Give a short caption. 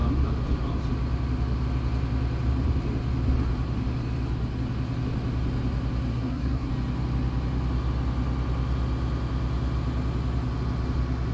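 Engine of a MAN A20 Lion's City Ü bus idling steadily with the bus at a standstill, heard from inside the passenger cabin.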